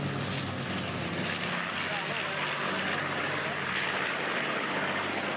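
North American B-25 Mitchell bomber's twin radial piston engines and propellers droning loudly as it flies past, a steady, unbroken sound throughout.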